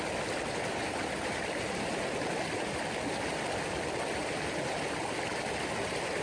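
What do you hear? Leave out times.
Shallow creek running over rocks, a steady babble of water.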